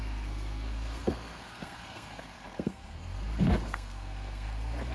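Jeep's engine running at low speed off-road, pulling harder, easing off, then pulling again. A short knock about a second in and a heavy clunk about three and a half seconds in, the loudest sound, come from the vehicle jolting over the rough ground.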